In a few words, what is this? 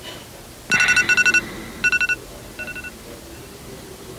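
phone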